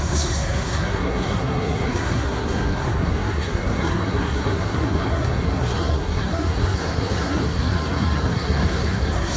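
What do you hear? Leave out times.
Double-stack intermodal freight cars of a long CSX train rolling past in a steady rumble of wheels on rail.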